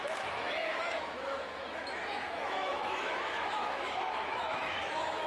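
Spectators talking in a school gym during live basketball play, with the ball bouncing on the court.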